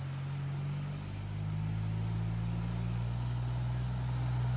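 Engines of 4x4 SUVs and a John Deere tractor driving through deep mud and water. A steady low engine drone grows louder after about a second.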